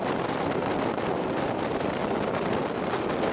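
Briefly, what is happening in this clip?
Steam-hauled train running through a tunnel: a steady, loud roar of the train echoing off the tunnel walls, heard from an open carriage window with wind buffeting the microphone.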